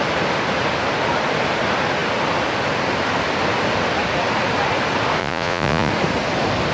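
Steady, unbroken rushing of tall waterfalls plunging into a gorge.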